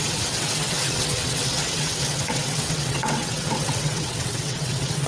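Chopped ridge gourd and masala sizzling steadily in oil in a kadhai, at the stage where the oil has begun to separate from the masala. A few sharp clicks of the spatula against the pan.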